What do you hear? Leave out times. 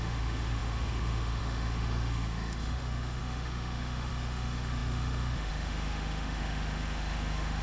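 Denyo GE-550 portable generator's small Robin engine running steadily, powering a light bulb.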